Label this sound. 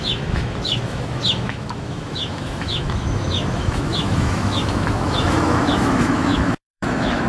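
bird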